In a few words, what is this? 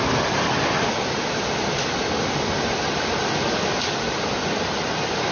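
waterfall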